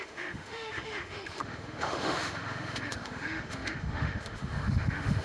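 Waterfowl honking repeatedly in the background while a person wades through shallow pond water, the water sloshing around him. Heavier low thumps come near the end as he climbs out onto the muddy bank.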